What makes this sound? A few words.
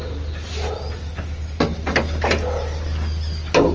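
knocks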